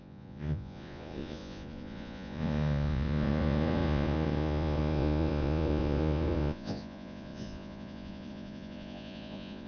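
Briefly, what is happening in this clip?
Small boat's outboard motor running.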